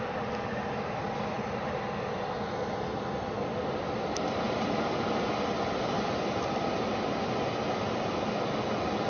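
Military helicopter running on the ground, its turbine engines and rotor giving a steady, unbroken noise.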